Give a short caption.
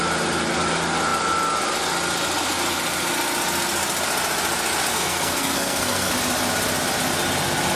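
Diesel multiple-unit trains at a station platform.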